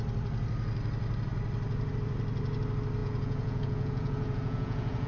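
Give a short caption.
International ProStar semi truck's diesel engine running steadily while driving, heard from inside the cab.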